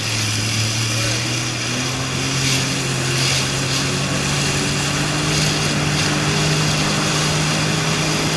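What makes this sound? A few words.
jet ski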